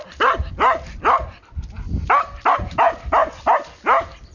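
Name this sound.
dog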